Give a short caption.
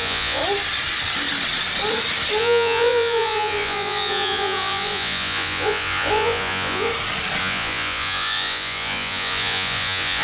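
Wired remote-control toy airliner driving across a tiled floor: a high steady whine that dips in pitch now and then, over a loud hiss, with short warbling tones underneath.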